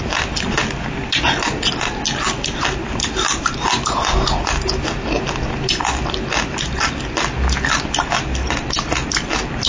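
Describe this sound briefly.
Close-miked biting and chewing of frozen fruit ice pops.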